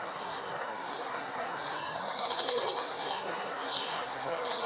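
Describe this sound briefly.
Summer-morning room ambience: birds outside chirping steadily in short repeated calls, with louder trills several times, over a constant low background hum.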